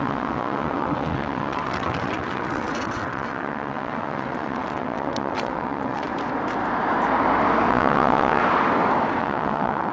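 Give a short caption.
A car passing by.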